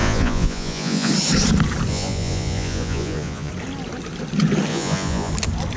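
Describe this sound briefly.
Wind buffeting the microphone over small waves lapping against a rocky shoreline, with a few brief louder knocks and splashes.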